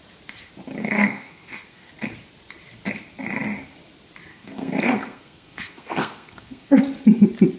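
Pug puppy growling in short bouts while playing, with a quick run of sharper, louder growls near the end.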